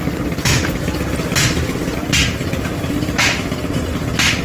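Five sharp hammer blows, about one a second, over a low steady rumble.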